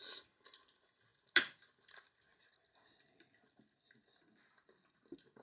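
Eating at the table: a short slurp of soup from a spoon, then one sharp clink of a spoon against a bowl about a second in, followed by faint small clicks of cutlery and dishes.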